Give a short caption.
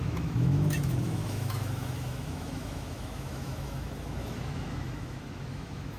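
Street traffic: a motor vehicle's engine rumbling close by.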